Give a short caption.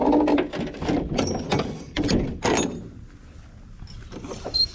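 Enclosed trailer's rear ramp door being raised shut and latched: metal clanks and knocks.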